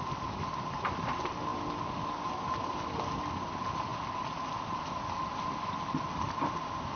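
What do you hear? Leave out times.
Hash browns and sausage frying in oil in a pan.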